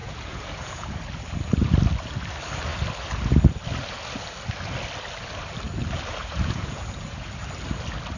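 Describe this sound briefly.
Wind buffeting the microphone in uneven low gusts, over a steady wash of small waves lapping on a stony lake shore.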